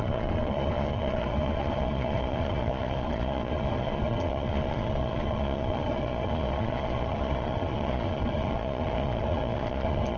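A motor or engine running steadily: a constant hum with several held tones over a low rumble.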